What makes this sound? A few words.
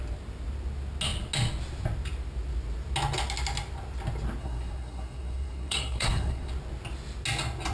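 torque wrench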